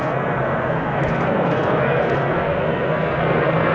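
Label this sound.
aircraft engine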